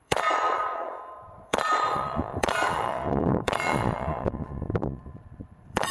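Five pistol shots at steel targets, each hit ringing out with a bright metallic tone that lingers. The shots are unevenly spaced, the last coming after a longer pause.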